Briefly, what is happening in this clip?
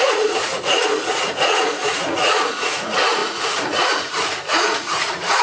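Hand saw cutting through plywood held in a vise.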